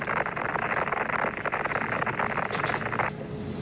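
Steady rushing static on the air-to-ground radio channel during the Saturn V's first-stage flight. It switches on abruptly and thins out about three seconds in.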